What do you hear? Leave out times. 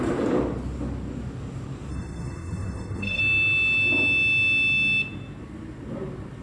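Piezo buzzer on an Arduino smoke-alarm robot sounding three long, high-pitched steady beeps.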